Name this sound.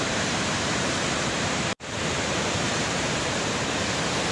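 rushing noise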